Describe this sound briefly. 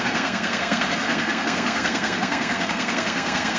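Narrow-gauge steam locomotive 155 climbing a mountain grade, its steam exhaust and running noise a steady rush that grows louder as it approaches.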